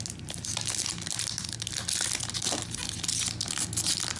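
Foil trading-card pack wrapper being torn open and crinkled by hand, an irregular run of crackles and rips that is loudest just before the end.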